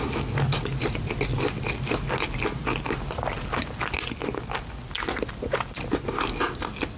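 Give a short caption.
Close-miked mouth sounds of a person biting and chewing small chocolate-coated donut pieces with a cream topping.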